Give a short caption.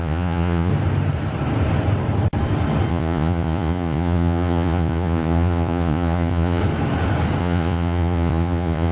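Steady industrial noise from an aluminium melting furnace.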